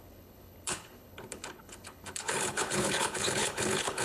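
Monroe L series mechanical adding machine: two sharp key clicks about a second apart, then from about halfway a continuous mechanical clatter as the main crank is turned over and over in repeat mode, adding the same number again and again to multiply it by 8.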